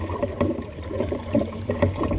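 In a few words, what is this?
kayak in water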